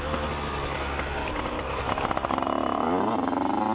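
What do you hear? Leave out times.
1999 Yamaha YZ80 two-stroke single-cylinder dirt bike engine under way, revving up and easing off again and again, its pitch climbing and dropping repeatedly.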